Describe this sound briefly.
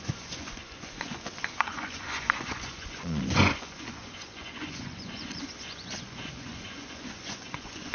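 Horses tearing and chewing grass close to the microphone: a steady run of crisp rips and crunches.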